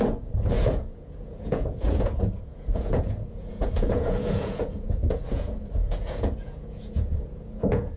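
A string of knocks and thumps as a DeWalt benchtop table saw is lifted off a wooden workbench and wooden window-frame pieces are set down and handled on the bench.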